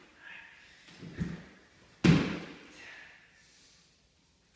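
Body dropping onto a wooden floor in a sprawl: a lighter thud about one and a half seconds in, then a louder slam about a second later that rings on in the bare room.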